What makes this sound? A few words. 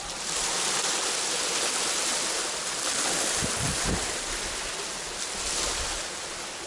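ocean waves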